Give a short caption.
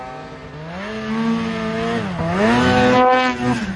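Snowmobile engine revving up and down in deep powder.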